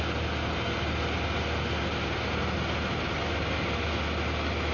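Steady, even rush of surf breaking on a beach, with a constant low hum underneath.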